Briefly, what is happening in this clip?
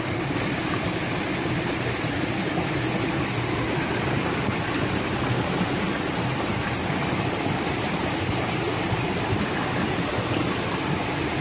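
Small mountain creek running and splashing over rocks in a steady rush.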